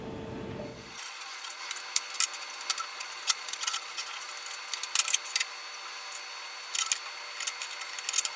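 Irregular sharp clicks and small metallic snips from wire cutters trimming and handling thin wire leads on a small speaker's solder tabs.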